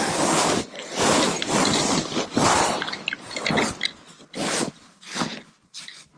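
Close rustling and crunching handling noise from the ice angler moving his jacket and snow while working a small ice rod and reel. It comes as a series of scraping bursts, each about half a second to a second long, that thin out toward the end.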